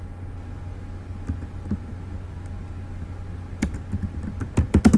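Keystrokes on a computer keyboard typing a word: a few separate key presses, then a quick run of louder keystrokes near the end, over a steady low electrical hum.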